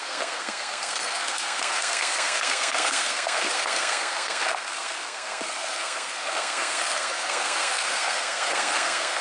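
Steady rushing of shallow water over a stony creek riffle, with short splashes scattered through the first half as people and a dog wade through it.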